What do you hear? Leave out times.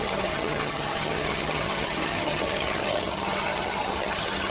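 Oxtail frying in a Dutch oven with a little wine added to deglaze, a steady sizzle, with a few light knocks as the pan is stirred and scraped.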